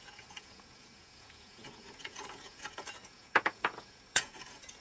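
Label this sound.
hand saw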